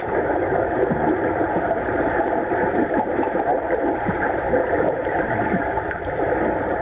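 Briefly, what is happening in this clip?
Steady muffled rushing noise heard underwater in a swimming pool during a game of underwater rugby, with a few faint clicks.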